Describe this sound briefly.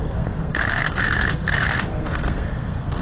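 Press photographers' camera shutters firing in about ten short bursts of rapid clicks, in continuous shooting mode, over a low background rumble.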